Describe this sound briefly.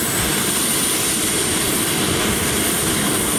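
JetCat P180 model jet turbine running on the ground with a steady high whine.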